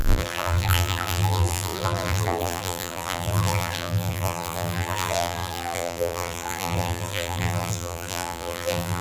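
Water sloshing and splashing in a shallow plastic tub holding large aquarium fish, with a loud sudden splash about half a second in that fades away. Handling rumble from the handheld camera runs under it.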